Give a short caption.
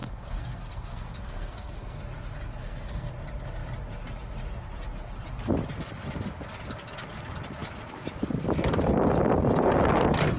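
1960 Ford pickup truck's engine idling steadily, with a few short knocks and bumps of handling.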